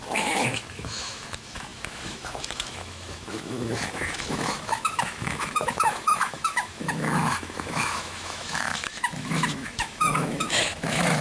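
Pugs growling in play as they wrestle over a toy, in irregular bursts that come thicker in the second half.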